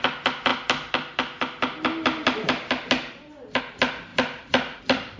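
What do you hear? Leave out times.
Kitchen knife chopping chayote (güisquil) on a plastic cutting board.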